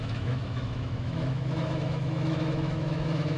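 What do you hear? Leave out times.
Pickup truck engine working under heavy load as it pulls a weight-transfer sled.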